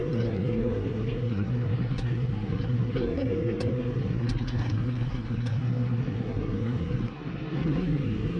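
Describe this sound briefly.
Case Puma 240 CVX tractor's six-cylinder diesel engine running steadily under way, a low drone heard inside the cab.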